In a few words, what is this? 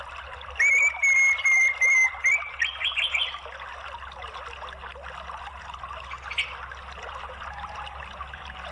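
thrush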